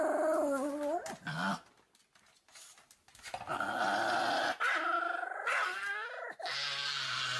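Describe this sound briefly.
Pomeranian dog vocalizing.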